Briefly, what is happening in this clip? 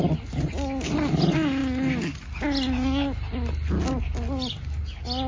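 Bolonka puppies growling at play as they wrestle: a long run of short, low growls.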